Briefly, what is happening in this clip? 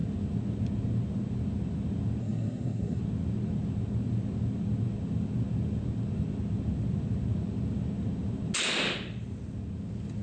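Two rifle shots, each a sharp crack with a short ring after it.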